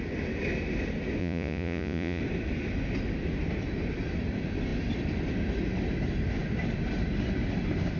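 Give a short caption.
Freight cars of a passing freight train rolling by close: a steady loud rumble of steel wheels on the rails with clickety-clack from the rail joints. Thin, high wheel squeals come and go.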